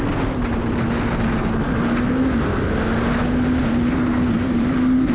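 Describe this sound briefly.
Yamaha R15 V3's single-cylinder engine running at speed, with heavy wind rush on the microphone.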